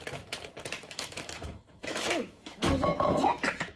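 Metal whisk clicking and scraping rapidly against a glass mixing bowl as egg batter is whisked. About three seconds in, a child's voice cries out briefly, the loudest sound.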